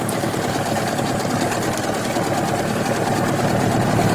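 A 20-horsepower outboard motor running steadily, pushing a small boat along.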